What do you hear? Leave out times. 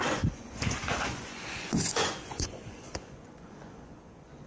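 Camera handling noise.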